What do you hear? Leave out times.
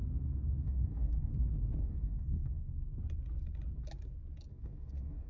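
Car cabin while driving: a steady low rumble of engine and road noise.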